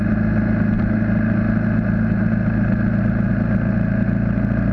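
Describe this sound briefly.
BMW G650GS motorcycle's single-cylinder engine running steadily at cruising speed, with wind and road noise, heard from the bike itself.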